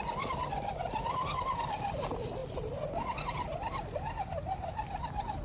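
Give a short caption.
Electric motors and gear trains of RC scale crawler trucks whining as they crawl over rough ground. The pitch rises and falls with the throttle.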